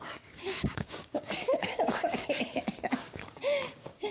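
Boston terrier grumbling and whining in short, pitch-bending bursts with noisy breaths while play-wrestling with a hand.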